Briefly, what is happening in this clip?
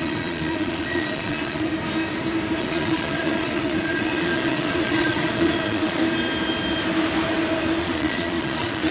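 Loaded double-stack intermodal well cars rolling past close by: a loud, steady rumble of steel wheels on rail with a continuous squealing tone from the wheels, and occasional sharp clanks.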